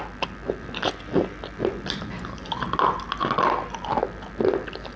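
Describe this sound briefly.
Close-up biting and chewing of dry white clay slabs (multani mitti, fuller's earth).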